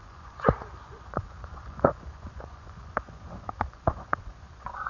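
Irregular light clicks and knocks of small hardware being handled by hand: a bolt and a steel mounting bracket being fitted together on a backboard frame, about a dozen sharp taps in all.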